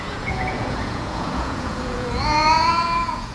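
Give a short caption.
Two cats yowling at each other in a territorial standoff.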